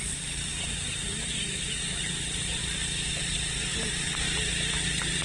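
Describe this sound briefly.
Open-field ambience: a steady low wind rumble on the microphone.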